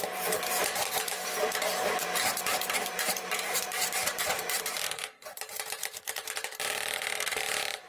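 Two metal spatulas rapidly chopping and scraping ice cream against a steel cold plate, a dense run of clicks and scrapes. There is a brief pause about five seconds in, then a steadier scraping near the end.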